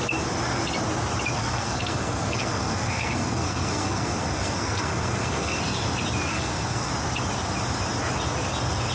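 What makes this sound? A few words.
insects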